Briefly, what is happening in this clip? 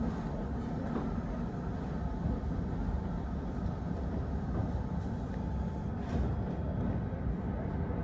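Kintetsu 1620 series electric train running along the track: a steady rumble of wheels and running gear with a low hum underneath.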